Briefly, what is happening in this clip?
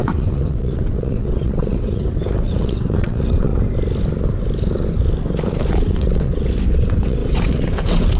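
Ginger tabby cat purring steadily while being stroked, a low, fast-pulsing rumble close to the microphone.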